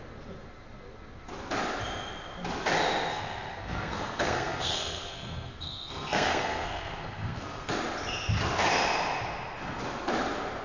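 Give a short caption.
Squash rally.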